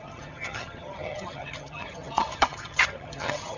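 Background voices chattering, broken a little past halfway by three quick sharp smacks, a small rubber handball striking a hard surface.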